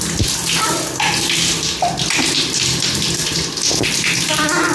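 Tap water running and splashing over cupped hands and a baby monkey being rinsed under it, with a couple of short knocks.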